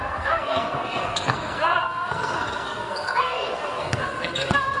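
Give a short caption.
Game sounds in a sports hall: a basketball bouncing on the court floor while players call out and shout during play.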